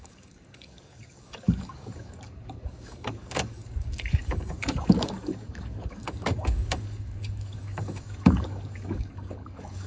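Canoe paddle strokes: the blade dipping and pulling through the water with splashes and drips, at an irregular pace, with a few sharp knocks, the loudest about two seconds in and again near the end. A low steady rumble sits underneath from a few seconds in.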